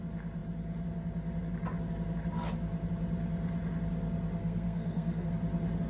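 Steady low electrical hum from a vintage filmstrip-and-tape training player in a pause of its soundtrack, with a couple of faint ticks.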